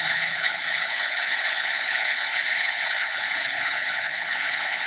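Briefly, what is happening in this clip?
Airbus A320-214's CFM56-5B jet engines on landing approach, a steady roar.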